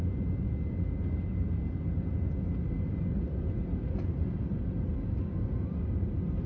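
Airbus A321neo cabin noise on final approach: a steady rumble of the engines and air rushing over the wing, with a thin steady high whine above it.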